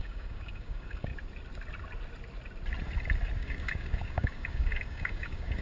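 Water sloshing and lapping over a low rumble, with scattered small clicks and splashes that become more frequent about three seconds in.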